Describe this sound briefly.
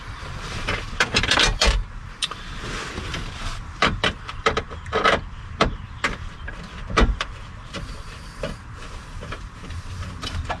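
Clicks, taps and knocks of a hand tool and plastic trim as the small lower dash panel of a 2001 Chevy 2500 pickup is unbolted from its 7 mm bolts.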